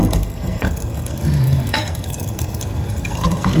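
Egg tortilla frying in olive oil in a pan, a steady sizzle, with a few sharp clicks against the pan; the loudest come at the very start and about two seconds in.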